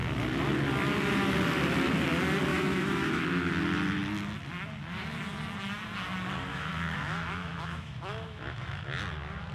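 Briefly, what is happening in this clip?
Motocross dirt bikes racing on a dirt track, engines revving up and down through the gears as they pass.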